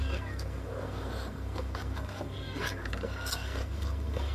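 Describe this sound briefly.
A cat meowing a few times, with short clicks of crunchy cucumber being chewed between the calls.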